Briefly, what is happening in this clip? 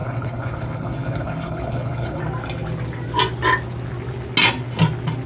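A metal spoon clinking and scraping against a large metal wok as braising pork hocks in sauce are uncovered and stirred.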